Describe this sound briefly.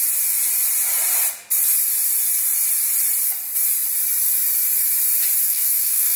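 Spray paint hissing steadily as the fan's housing and knobs are coated, with a few brief breaks between passes.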